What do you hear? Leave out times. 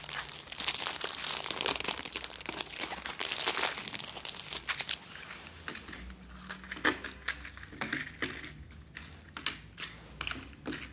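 A pack of matchboxes being unwrapped.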